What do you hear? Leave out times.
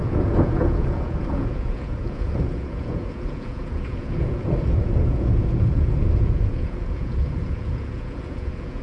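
Thunder.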